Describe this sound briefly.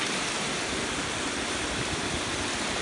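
Fast-flowing muddy river rushing steadily: a constant, even noise of turbulent water, with a few brief louder moments.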